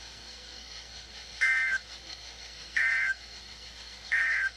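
Three short two-tone data bursts, about a second and a bit apart, from a Midland weather radio's speaker: the SAME end-of-message code that closes a NOAA Weather Radio alert. They sit over a faint steady hiss and high whine from the radio.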